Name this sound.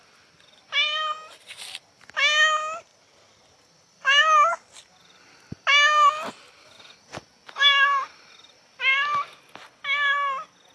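cat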